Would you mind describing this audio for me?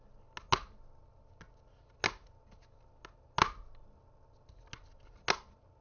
Sound effects > Objects / House appliances
FOLYProp-Blue Snowball Microphone DVD Case, Open, Close Nicholas Judy TDC
A DVD case opening and closing.
close, foley, Blue-Snowball, case, Blue-brand, open, dvd